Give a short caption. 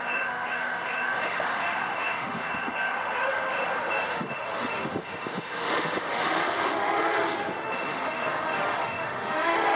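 Freight train approaching.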